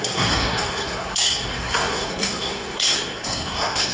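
Rope-ascending gear clicking as a climber moves up a caving rope: a sharp metallic click about every one and a half seconds with each stroke, with fainter clinks between.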